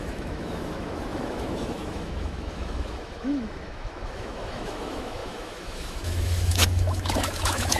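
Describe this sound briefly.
Sea waves washing and trickling against the shore below, a steady rush of water.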